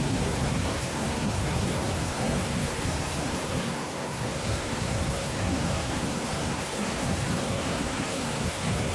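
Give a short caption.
Ousel Falls, a waterfall in spate, heard close up from its base: white water pouring over the rock ledge and crashing into the pool as a steady, unbroken rush.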